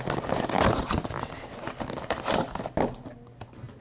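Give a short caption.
A 2014 Topps Finest trading-card box and its wrapping being opened by hand, giving crinkling, tearing and rustling in irregular bursts with short pauses between them.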